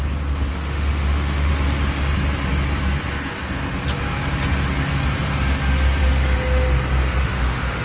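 Steady low rumble of road traffic, a motor vehicle's engine hum running throughout.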